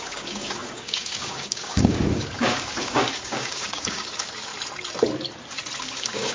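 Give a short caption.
Water running and splashing steadily, with a few heavy knocks.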